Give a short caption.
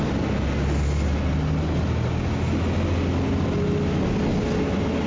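Diesel railcar running, heard from inside the passenger cabin: a steady low engine drone.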